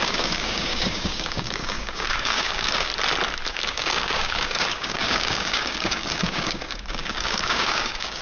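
Clear plastic bags and packing material crinkling and rustling as wrapped parts are handled and pulled out of a cardboard box. The crackling is continuous, loudest at the start and easing a little near the end.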